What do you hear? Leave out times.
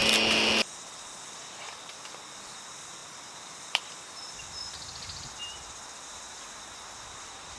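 Ozito electric lawn mower running at full speed, a steady motor whine and hum.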